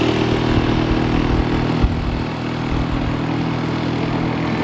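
Small outboard motor on a dinghy running steadily under way, a continuous engine drone with a rushing noise over it.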